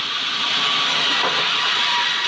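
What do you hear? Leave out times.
Sawmill saw running and cutting lengthwise through a log as it is fed by hand: a steady, loud noise of blade in wood.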